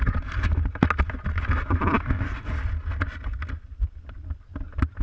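Handling noise from a GoPro action camera being turned and adjusted on its mount: many sharp clicks and knocks with a rubbing, scraping noise about a half to two and a half seconds in. Low wind rumble on the microphone underneath.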